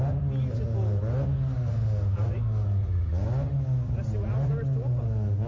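A car engine running close by and revving up and down repeatedly, with voices mixed in.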